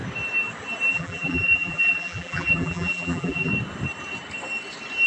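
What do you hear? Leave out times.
Door-closing warning of an ÖBB Railjet train.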